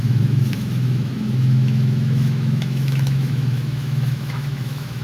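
A low steady hum with a few light clicks of a metal spoon against a bowl as tuna is stirred, and a faint rustle of a plastic sachet.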